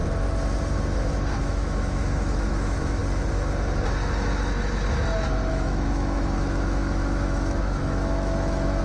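John Deere X585 garden tractor's V-twin engine running steadily while plowing snow with a front blade. The engine note shifts slightly about halfway through.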